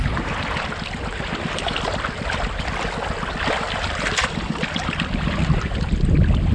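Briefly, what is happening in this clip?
Hands sloshing and scraping through wet mud in shallow seawater while digging for clams, over a steady low rumble of wind on the microphone, with a few short sharp clicks.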